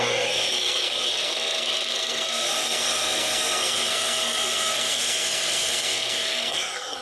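Sliding compound miter saw starting with a sudden whine and running steadily while the blade is brought straight down through a board. Near the end the trigger is released and the whine falls in pitch as the blade coasts down toward a stop.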